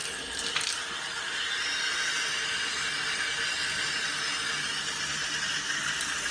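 Bathtub faucet running, a stream of water pouring from the spout into the tub, with a brief click about half a second in.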